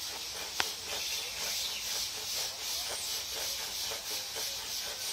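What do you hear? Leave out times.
Hand saw cutting through very hard orange-tree wood, faint rasping strokes in a quick, even rhythm.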